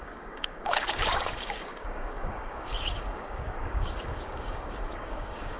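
Water splashing loudly about a second in as a fish is let go from the hand in shallow river water, then the river's steady flowing burble with a few small splashes.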